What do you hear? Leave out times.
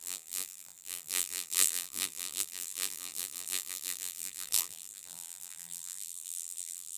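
A hand-held saw blade cutting back and forth through a black polyethylene water pipe in quick, regular strokes.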